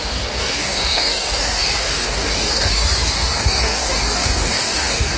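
Water rushing steadily from the outfall of an Archimedes screw hydro turbine into the river, with irregular low rumbles underneath.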